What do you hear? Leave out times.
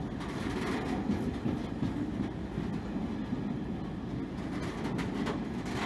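A long rake of Network Rail engineering wagons rolling past close by: a steady rumble of wheels on rail, broken by repeated clacks as the wheelsets cross rail joints.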